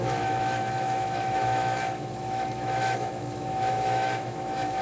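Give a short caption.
A small pen-turning lathe runs with a steady motor hum while a hand-held turning tool cuts a spinning resin pen blank, scraping irregularly as it throws off plastic shavings.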